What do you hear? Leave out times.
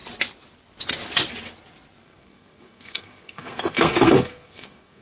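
Crinkling of a metallised plastic zip-lock bag being handled and opened, in two long spells.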